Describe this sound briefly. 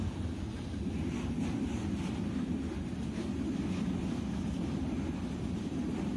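Container freight train passing close by behind a Railpool Bombardier TRAXX electric locomotive.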